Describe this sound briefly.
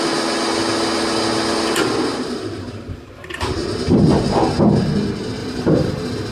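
Diesel locomotive start: a steady hum of the fuel priming pump.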